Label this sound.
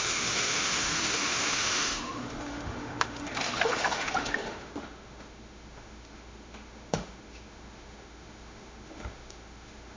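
water tap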